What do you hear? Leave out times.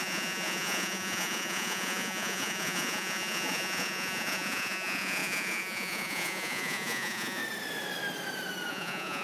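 Turbocharged Mitsubishi Lancer Ralliart on a chassis dyno: the engine idles.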